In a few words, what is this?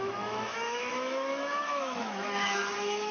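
race car engine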